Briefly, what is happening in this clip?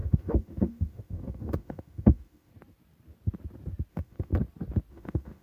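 Handling noise on a hand-held camera's microphone.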